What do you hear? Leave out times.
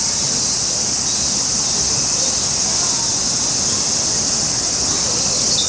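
Steady high-pitched chorus of insects trilling.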